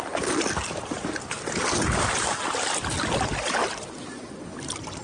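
Shallow river water splashing and sloshing in several irregular bursts as someone wades along the edge, the loudest about one and a half seconds in.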